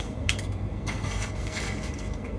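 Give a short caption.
Crisp fried papad strips being dropped and scattered onto a plate of fried anchovies, making a run of light, irregular crackles and clicks.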